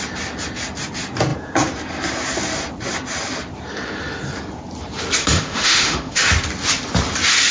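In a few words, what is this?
scraping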